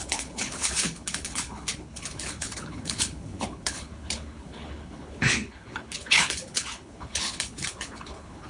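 Cat and small dog scuffling on a tile floor: quick irregular clicks and scrapes of claws and paws on the tiles and the rubber toy. Two louder knocks come about five and six seconds in.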